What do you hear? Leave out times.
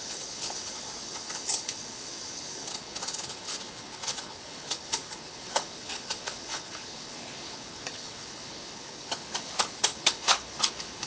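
Paring knife peeling a firm, crisp hard peach.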